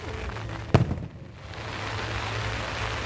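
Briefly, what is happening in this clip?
Fireworks bursting overhead.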